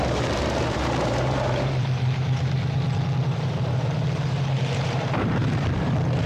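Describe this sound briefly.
Tank engines and tracks running, with a steady low drone under a rough, noisy rumble. The sound changes abruptly several times as the shots cut.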